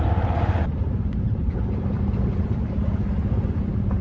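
Steady low motor drone, with a few faint crackles from a small stick campfire.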